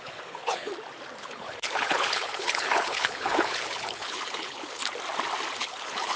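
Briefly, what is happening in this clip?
Shallow stream running over stones, with splashing and dripping as fresh fish are rinsed by hand in the water.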